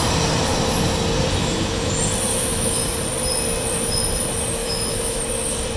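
Street traffic: a city bus and a car pass and fade away, leaving a low rumble and a steady hum. A few faint short chirps can be heard midway.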